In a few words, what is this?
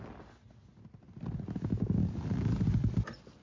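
rain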